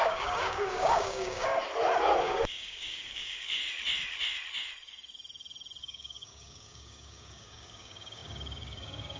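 Crickets chirping in a night-time ambience, at first under a loud, wavering pitched cry that cuts off suddenly about two and a half seconds in. The chirping then fades to a faint steady night background.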